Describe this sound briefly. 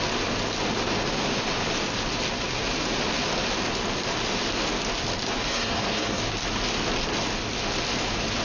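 Very hard rain beating on a car's roof and windshield, heard from inside the car as a dense, steady hiss.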